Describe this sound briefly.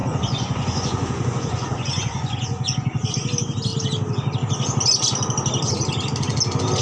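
Many caged birds chirping and twittering in short high calls over the steady, even running of a small engine.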